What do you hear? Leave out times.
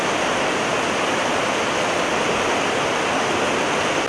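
Heavy rain pouring down steadily, splashing onto a waterlogged road.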